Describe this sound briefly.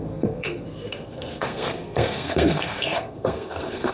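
Scattered light taps and short rubbing scrapes from a ruler and tape measure being handled on the pastry dough and work surface while the dough is measured and marked every 10 cm.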